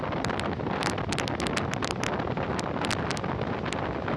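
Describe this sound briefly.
Wind buffeting the microphone of a phone held on a moving scooter: a loud, steady rush broken by frequent crackling pops.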